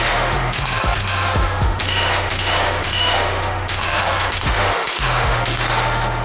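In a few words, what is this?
pistol gunfire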